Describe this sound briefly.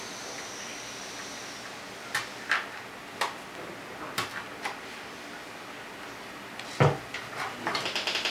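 Knocks and clicks of a plastic Lite Brite board being handled on a wooden desk while LEDs are worked into its punched black paper.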